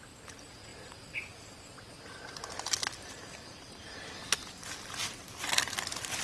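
Woven bamboo fish trap being handled, giving light clicks and short rustles that start about two and a half seconds in and grow busier toward the end. A faint steady high insect drone is heard underneath.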